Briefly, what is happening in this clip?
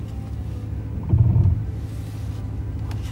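5.7-litre Hemi V8 of a Ram 1500 pickup idling, heard from inside the cab as a steady low hum.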